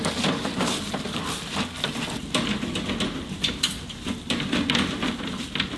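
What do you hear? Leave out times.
Footsteps crunching through a thick layer of dry fallen leaves: a steady run of irregular crackles and rustles, with a low rumble underneath.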